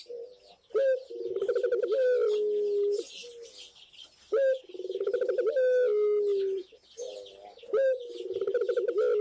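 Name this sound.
dove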